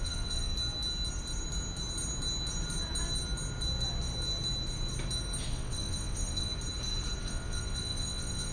Wufu Rd., Luzhu Dist. - Altar and traffic sound
Altar and traffic sound, Dog sounds
Taoyuan City, Taiwan